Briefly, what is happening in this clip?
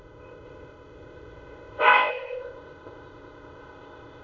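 Long freight train approaching and rolling past.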